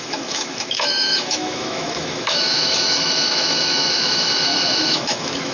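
Nargesa CC60 electric tube bender's motor running steadily for nearly three seconds as it bends steel tube, starting and stopping abruptly. Before it come clicks and knocks of the tube and controls being handled, with a short burst of the motor about a second in.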